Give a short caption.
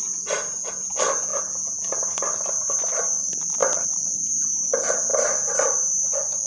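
American Pit Bull puppy eating raw food from a metal bowl: irregular wet chewing, smacking and clicks that come in clusters with short lulls between. A steady high chirring of crickets runs underneath.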